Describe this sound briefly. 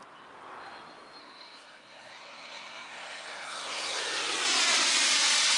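The JetCat P100-RX model jet turbine on a radio-controlled Swift S-1 glider, heard as a jet whine and hiss from the passing model.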